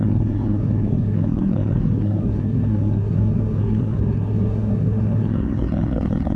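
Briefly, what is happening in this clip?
Triumph Scrambler 1200 XC's 1200 cc parallel-twin engine heard from the rider's seat.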